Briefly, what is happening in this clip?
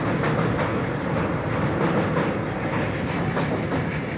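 Indian Railways train running over the old iron Yamuna rail bridge: a steady loud rumble with the clatter of wheels over rail joints.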